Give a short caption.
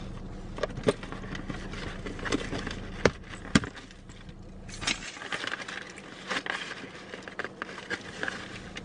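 A sneaker shipping package being torn and cut open by hand: a dense run of crinkles, rips and clicks of plastic and cardboard, with keys jangling as they are used on the tape.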